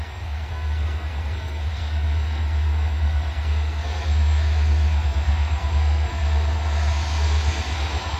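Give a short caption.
Diesel-electric locomotive with a General Motors engine running with a steady low rumble as it approaches with its train.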